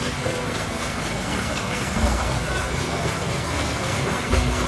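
Steady low running of a small tour boat's motor, under water splashing and trickling from a decorative paddle wheel and water spout.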